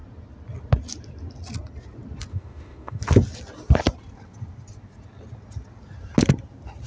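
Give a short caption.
Scattered clicks and knocks of hands working plastic wiring connectors and trim under a car's dashboard.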